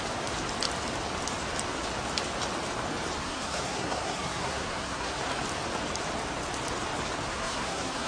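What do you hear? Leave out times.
Recorded rain ambience: a steady, even hiss of falling rain with scattered individual drops ticking sharply on top.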